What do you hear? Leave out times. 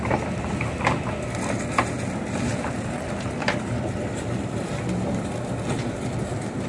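Plastic sauce pouch being squeezed and crinkled over a saucepan: a handful of small crinkles and taps over a faint steady hiss.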